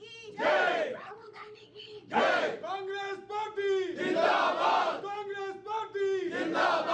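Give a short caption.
A group of people chanting a political campaign slogan in unison.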